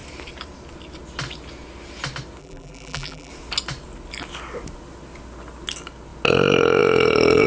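Close-up mouth sounds of a woman chewing, with short smacking clicks about every half second. About six seconds in comes a loud, drawn-out burp that lasts about a second and a half.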